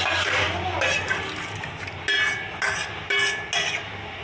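A metal ladle stirring a pot of vermicelli payasam with added sago and knocking against the metal pot, giving about six ringing clinks that come closer together in the second half.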